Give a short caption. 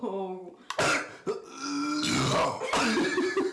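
A man burping and coughing loudly in a string of drawn-out, gassy bursts after shotgunning a can of beer, the carbonation coming back up.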